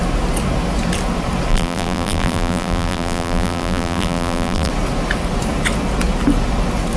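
A person eating tandoori chicken by hand: scattered small wet clicks and smacks of chewing and of fingers pulling the meat, one a little louder near the end, over a steady low hum.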